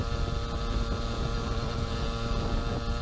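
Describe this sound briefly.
Small 50cc two-stroke pocket bike engine on a motorized bicycle, running at a steady cruising speed with an even, unchanging pitch. Wind buffets the microphone underneath.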